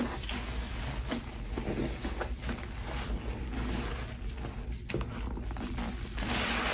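Frothy cleaning-product solution in water sloshing and splashing, with a few sharp clicks. A louder rush of splashing comes near the end.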